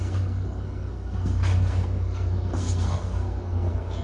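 Spatula stirring thick fruit cake batter in a stainless steel bowl, with scattered soft scrapes and knocks against the bowl's side. A steady low hum runs underneath.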